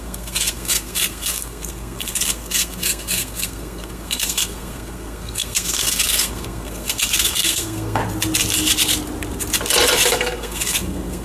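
Chopped red onion being scraped off a knife blade into a stainless steel mixing bowl: an irregular run of short scrapes, clicks and taps of the metal blade and the onion pieces against the bowl, a little louder around the middle and two thirds of the way through.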